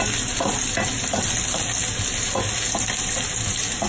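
Diced onion sizzling in hot oil in a frying pan while a wooden spatula stirs it, scraping and tapping against the pan about two or three times a second over a steady frying hiss.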